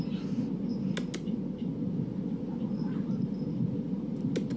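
A steady low rumble, with a couple of light clicks about a second in and a quick run of clicks near the end.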